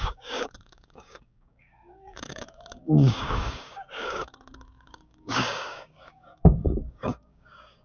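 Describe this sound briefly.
A man breathing hard after a heavy set of dumbbell lateral raises.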